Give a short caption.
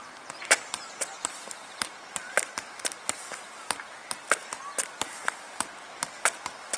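A football being juggled and struck with the feet during 'around the world' freestyle tricks.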